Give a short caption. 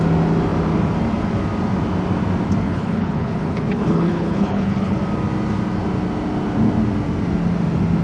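2018 Audi R8 V10 RWS's 5.2-litre V10 heard from inside the cabin. It runs steadily at part throttle.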